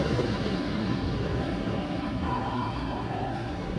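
Class 390 Pendolino electric multiple unit moving along a station platform: a steady rumble of wheels and running gear. A brief two-note tone, high then lower, sounds about halfway through.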